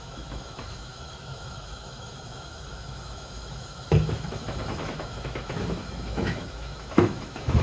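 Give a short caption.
A handful of short knocks and clicks from kitchen items being handled and set down.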